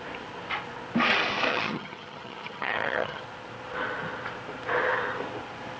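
A woman breathing heavily in deep, breathy gasps, about five over six seconds, the loudest about half a second in, during an emotional embrace. A faint steady hum runs underneath.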